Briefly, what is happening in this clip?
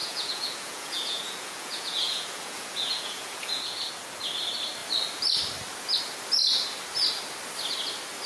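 Several baby chicks peeping: short, high chirps coming a few at a time, one after another, throughout.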